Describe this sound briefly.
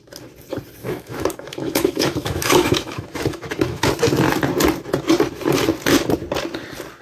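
Hands tearing open a taped cardboard toy box: irregular ripping, crinkling and crackling of the card and paper, with sharp little snaps as it gives.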